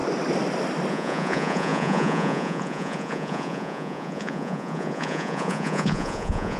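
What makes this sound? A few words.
waves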